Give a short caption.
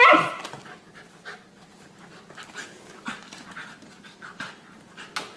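Welsh corgi puppy giving short, high yips and play barks in bursts while play-fighting with a ferret.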